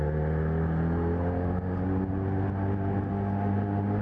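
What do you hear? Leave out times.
Kawasaki Z1000's inline-four engine through an aftermarket 4-into-1 exhaust, heard from on the moving bike.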